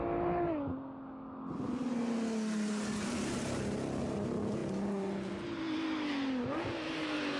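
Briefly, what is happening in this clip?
Datsun 240Z rally car's engine revving hard on a tarmac stage. Its pitch climbs and drops again and again as it goes up and down through the gears and lifts for corners.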